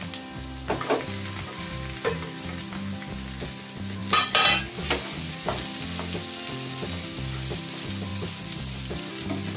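Boiled mashed potatoes and onion-tomato masala sizzling in mustard oil in a frying pan while a wooden spatula stirs them. There are a few knocks and scrapes from the spatula, the loudest about four and a half seconds in.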